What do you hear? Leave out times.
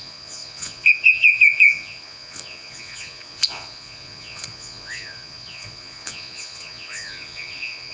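Caged kaso-kaso bird calling.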